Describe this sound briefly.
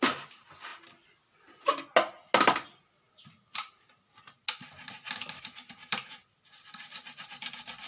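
Plastic kitchen-appliance parts knocked and handled a few times.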